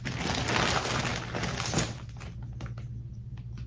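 Packaging crinkling as it is handled for about two and a half seconds, then a few light clicks.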